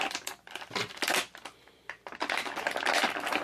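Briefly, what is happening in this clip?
Plastic action-figure packaging crinkling and rustling as the figure is pulled out of it, with many small clicks and crackles.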